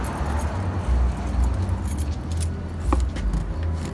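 Wind buffeting the microphone as a low, uneven rumble, with a few light clicks and some jingling from handling.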